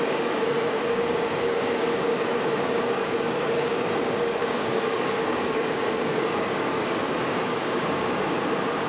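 RCA H-set vacuum-tube shortwave transmitter powered up and running: a steady rush of air from its cooling blowers with a steady mid-pitched hum underneath.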